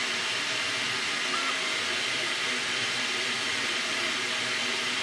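Creality K1 Max 3D printer running at its higher print speed: a steady whir with short motor tones that keep shifting in pitch.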